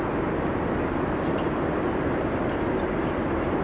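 Steady cabin noise of a Boeing 747-8 airliner in flight: an even, low rush of air and engine drone. A few faint light clicks sound over it.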